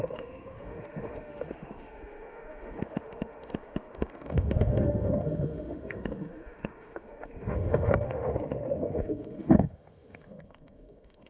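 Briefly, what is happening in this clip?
Underwater scuba breathing.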